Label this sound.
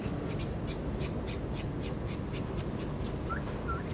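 scraping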